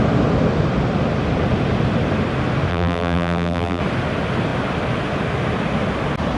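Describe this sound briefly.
Ocean surf washing onto a sandy beach.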